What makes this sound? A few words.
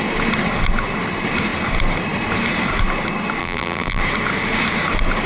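gravity cart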